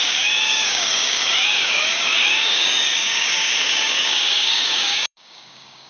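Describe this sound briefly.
Handheld wet polisher with a polishing pad running against the edge of a stone countertop, a steady hiss with a whine that wavers in pitch as the pad is worked along the edge, water spraying off the pad.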